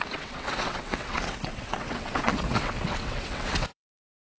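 Canyon Lux mountain bike riding down a dirt trail: a steady rush of tyre noise over loose ground, peppered with frequent rattling clicks from the bike, cutting off suddenly near the end.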